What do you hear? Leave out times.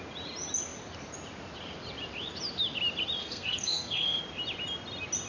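Several songbirds chirping and whistling, many short overlapping calls and quick pitch glides, over a faint steady hiss; it starts after a moment of dead silence.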